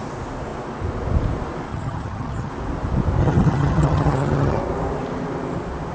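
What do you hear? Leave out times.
Distant airliner jet noise: a British Airways Airbus A320-232 descending overhead on its IAE V2500 turbofans, a steady rumbling haze.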